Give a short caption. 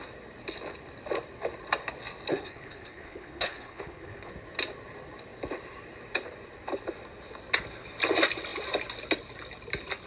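Water splashing and sloshing in irregular bursts as a long-handled tool is worked through a shallow fish pond full of dead fish, faint, as played back through a TV and re-recorded.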